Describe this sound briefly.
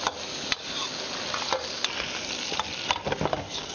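Chicken pieces sizzling in hot lard in a wok, stirred and tossed with a steel ladle that clicks and scrapes against the pan: the chicken is being seared briefly before it goes into the stew pot.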